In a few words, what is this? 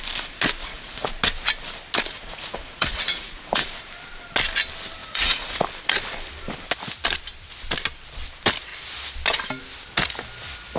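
chopping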